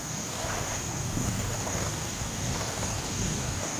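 Feet wading through shallow floodwater, with soft irregular sloshing and splashing.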